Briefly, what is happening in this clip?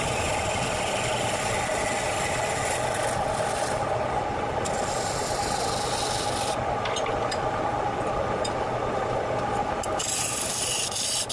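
Electric wood lathe running with a steady hum while a turning tool cuts a spinning redwood vase blank: a rough scraping hiss that comes and goes as the tool bites.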